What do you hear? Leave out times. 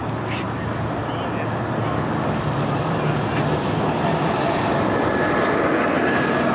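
Open-air sports-ground ambience.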